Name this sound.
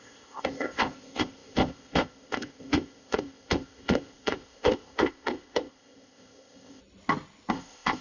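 chopping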